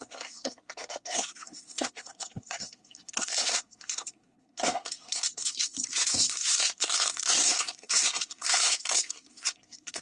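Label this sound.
card pack wrapper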